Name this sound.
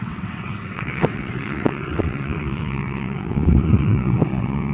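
vehicle engine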